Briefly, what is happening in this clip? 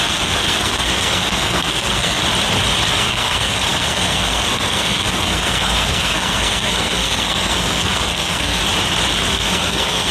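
Heavy rain falling steadily, heard from inside a conservatory as an even hiss.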